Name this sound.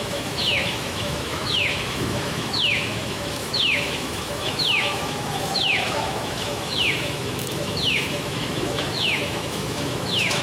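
bird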